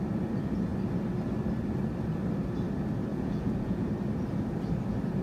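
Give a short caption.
Steady cabin noise of an Airbus A380 in flight: a dense, even rumble of engines and airflow heard from inside the cabin.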